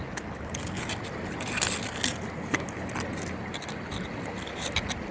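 A metal crevice tool picking and scraping at packed gravel in a bedrock crevice: faint, quick clicks and scrapes of small stones and metal on rock, busiest about one and a half to two and a half seconds in, over a faint steady hiss.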